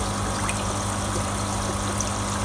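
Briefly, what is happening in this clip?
Water trickling and splashing steadily into a fish tank, over a low steady hum.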